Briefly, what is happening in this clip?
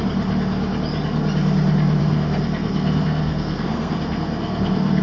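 Small motorboat's engine running steadily at low cruising speed.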